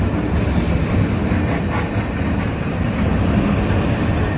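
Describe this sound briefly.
Mack Rides spinning coaster car running along its steel track on a test run: a continuous rolling rumble of wheels on the rails that swells and fades as the car passes, with brief rattles and clatter.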